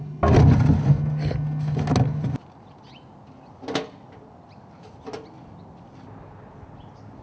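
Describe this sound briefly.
A mailbox door being opened and handled.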